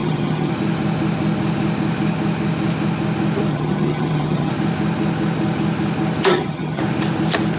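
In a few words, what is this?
compound bow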